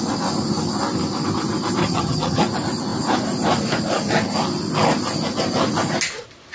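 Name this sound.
butane torch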